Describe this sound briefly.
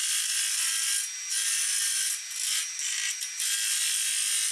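Turning tool roughing a spinning disc of dense hardwood on a wood lathe: a hissing, rasping cut broken by many brief gaps as the tool leaves the uneven wood.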